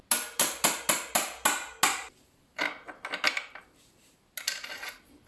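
Metal parts of a motorcycle wheel assembly being tapped and handled: a run of about eight sharp metallic taps, about four a second, then a few quicker clinks and a short scraping rattle near the end.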